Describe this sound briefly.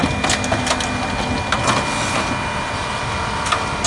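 HP Color LaserJet Pro MFP M177fw running a copy job.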